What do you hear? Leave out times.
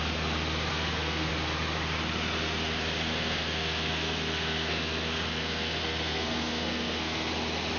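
Cessna 172's piston engine and propeller droning steadily, heard from inside the cockpit, with an even hiss over the deep hum.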